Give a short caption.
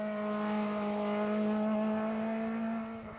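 Hill-climb race cars passing one after another, engines held at high revs. The first car's note builds as it approaches, holds steady and falls away.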